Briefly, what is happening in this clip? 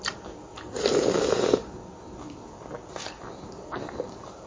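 Close-miked chewing of asinan Bogor, raw bean sprouts, cabbage and crackers in sauce, with scattered crisp crunches.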